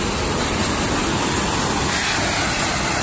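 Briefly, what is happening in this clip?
Stainless-steel crate washing machine running: a steady rush of water spray with the hum of its pumps and motor.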